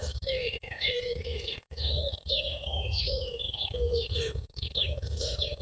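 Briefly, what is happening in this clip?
Small birds chirping and singing.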